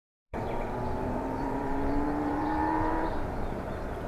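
After a brief silence, a motor engine's drone rises slowly in pitch and stops about three seconds in, over steady outdoor background noise.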